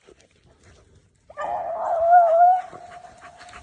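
A beagle giving one long, wavering bawl, starting about one and a half seconds in, loud at first and then trailing on fainter. It is the hound opening on a rabbit's scent trail.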